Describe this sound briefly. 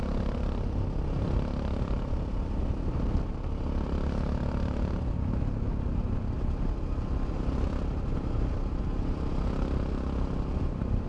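Single-cylinder engine of a Yamaha XT 660 Z Ténéré motorcycle running steadily at cruising speed, mixed with wind noise from riding.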